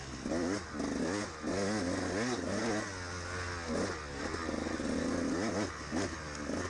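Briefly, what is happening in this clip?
2013 KTM 200XC-W two-stroke dirt bike engine revving hard and falling back again and again.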